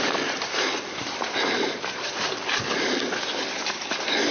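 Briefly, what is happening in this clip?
Hikers' footsteps and light rustling on a dirt forest trail strewn with dry leaves and roots, soft and irregular.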